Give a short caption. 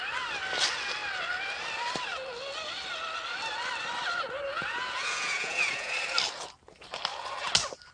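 Traxxas Summit RC truck's electric motor and drivetrain whining as it crawls over rocks, the pitch rising and falling with the throttle.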